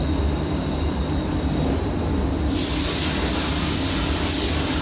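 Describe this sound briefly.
Air spray gun hissing in bursts, one per pass as the trigger is pulled to lay on clearcoat: a short blip.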